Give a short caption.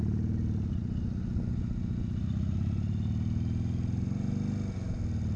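1985 Honda Rebel 250's air-cooled parallel-twin engine: a couple of clicks.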